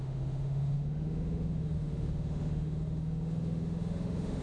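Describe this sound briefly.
Chrysler 440 cubic-inch (7.2 L) V8 of a modified 1974 Jensen Interceptor Mk3, heard from inside the cabin, running steadily under way. Its deep note steps up and down several times as the load changes.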